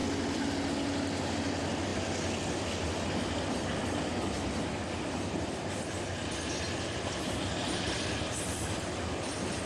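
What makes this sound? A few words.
freight train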